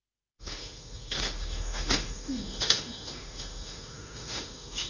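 Dead silence for about half a second, then faint outdoor background: a steady high hiss with a few light clicks scattered through it.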